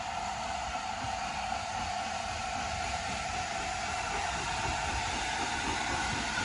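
LNER A4 three-cylinder Pacific steam locomotive working past under power: a steady rushing of steam over a low rumble, growing slightly louder as it draws near.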